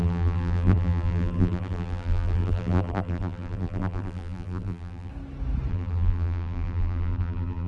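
1994 BMW E34 525i's inline-six engine running as the car drives, heard inside the cabin along with wind and road noise. A few clicks and knocks come in the middle, and the engine hum returns at a higher pitch about five seconds in.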